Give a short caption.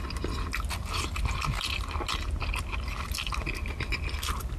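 A person chewing food close to the microphone, with many short, irregular mouth clicks and smacks.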